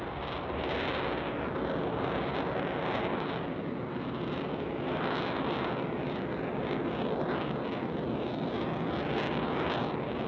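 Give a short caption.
Loud jet noise from an RCAF CF-18 Hornet's twin General Electric F404 turbofans as the fighter pulls up and passes.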